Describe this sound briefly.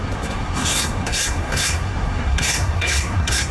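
Hand hammer striking red-hot spring steel held in tongs on an anvil.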